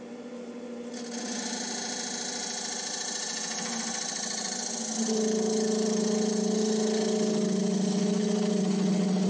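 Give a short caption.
Wood lathe running with a steady motor hum and a thin high whine while a turning tool cuts inside a spinning sycamore box, making a steady hiss.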